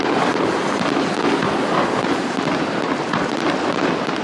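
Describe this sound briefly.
Aerial fireworks going off: a dense, rapid run of bangs and crackles from shells launching and bursting, with no real pause.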